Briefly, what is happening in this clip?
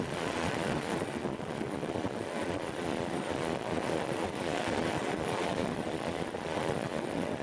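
Diesel-hauled passenger train running along the line, heard at an open coach window: a steady rush of wheels on rail and air.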